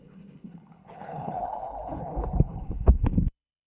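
Muffled water movement heard through an underwater camera, with low thumps and a few sharp knocks near the end, cutting off abruptly.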